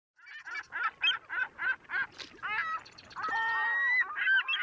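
Geese honking: about four short calls a second, then a longer held call about three and a half seconds in, then a thick run of overlapping calls. The sound starts abruptly after silence.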